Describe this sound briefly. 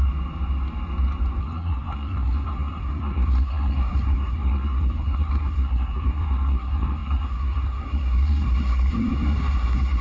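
Jeep Wrangler JK driving slowly along a rutted dirt trail.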